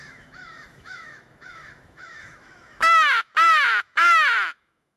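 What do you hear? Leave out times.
Crows cawing overhead, many overlapping caws coming in bursts and pauses.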